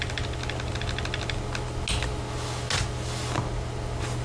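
Computer keyboard keys being pressed: a quick run of faint clicks, then three louder single keystrokes about two, three, and three and a half seconds in, over a steady low hum.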